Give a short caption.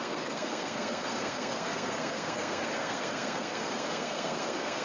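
Ore train's hopper wagons rolling past close by, a steady, loud clatter of steel wheels on the rails.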